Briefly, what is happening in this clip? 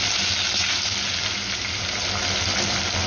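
Thinly sliced onions sizzling in hot butter and oil in a kadai, a steady frying hiss.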